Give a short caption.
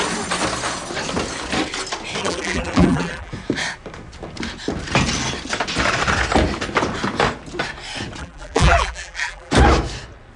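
A violent struggle.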